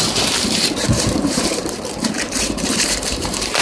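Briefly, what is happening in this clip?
Clear plastic packaging crinkling as it is handled and pulled open.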